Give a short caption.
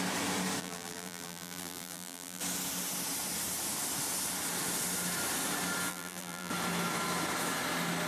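East Midlands Trains Class 158 diesel multiple unit moving through the station.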